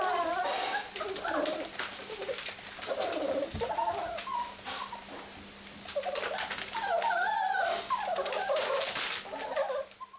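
A litter of 40-day-old English springer spaniel puppies whining and moaning, with many wavering high cries overlapping, mixed with scattered clicks and scratches. It all stops abruptly near the end.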